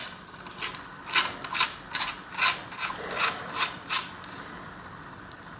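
Bottom bracket lock ring being threaded by hand onto the adjustable cup: a run of about a dozen short metal-on-metal scraping strokes over roughly four seconds, then it stops.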